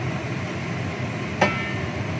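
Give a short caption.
Chicken wings simmering in sweet soy-chili sauce in a wok on a gas stove, a steady rushing hiss.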